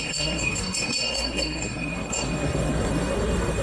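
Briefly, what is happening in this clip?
Boat engine running steadily as the boat cruises.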